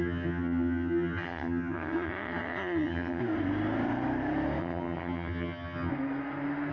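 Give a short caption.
Single-seater racing car engine revving in the pit lane.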